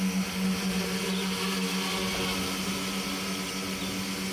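A radio-controlled tricopter's three electric motors and propellers running in flight, a steady buzzing hum.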